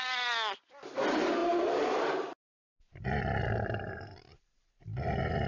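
A run of cat-like animal calls: a short pitched call that bends in pitch, then a rough growl, then two deep roars with a short break between them.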